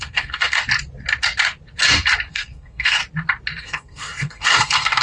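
Short plastic clicks and clacks of a 3D-printed blaster's trigger, trigger link and pusher being worked back and forth by hand, a scattered run of clicks that comes faster near the end. The parts are being tested for free movement, and they are moving without much resistance.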